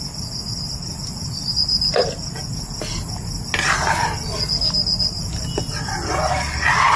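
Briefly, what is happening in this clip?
Night insects trilling steadily at a high pitch.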